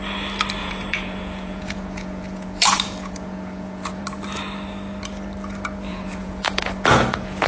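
Phone handling noise: scattered clicks and knocks with a couple of brief rubbing sounds as the phone is moved, over a steady low electrical hum. The loudest knock comes about two and a half seconds in, and a quick cluster of knocks comes near the end.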